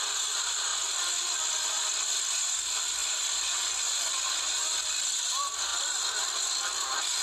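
Many Morenada matracas, hand-spun ratchet noisemakers, whirling together in a dense, steady rattle.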